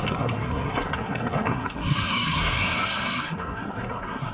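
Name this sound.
scuba regulator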